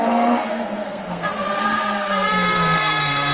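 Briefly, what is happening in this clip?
Rally car engines revving hard and dropping off again through tight hairpins, the pitch rising and falling with each gear change and lift.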